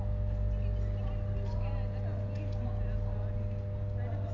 Tkalski prehod, Maribor - Pozor! Visoka napetost! Smrtno nevarno!